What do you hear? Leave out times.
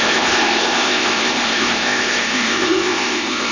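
Vitamix blender motor running at high speed, churning frozen peaches and milk into a thick frozen ice cream.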